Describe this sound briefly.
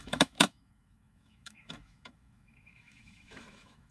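A thin plastic water bottle being handled and worked on by hand: scattered clicks, knocks and crinkles of the plastic, with quiet gaps between them.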